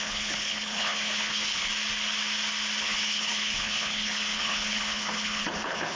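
Cubes of seasoned pork cheek sizzling steadily as they fry in a hot pan, with a steady low hum underneath. A spoon scrapes and knocks against the pan a few times near the end.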